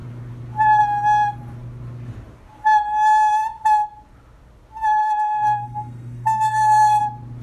Homemade paper whistle
I literally blew on a regular sheet of paper to produce a whistle sound
home-made, homemade, instrument, whistle